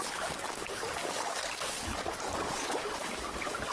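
Stream water splashing and dripping around a landing net as a fish is lifted out of the shallows, with many small irregular splashes over the steady rush of the current.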